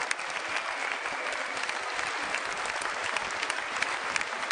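Audience applauding in a large sports hall, with dense, steady clapping and no break.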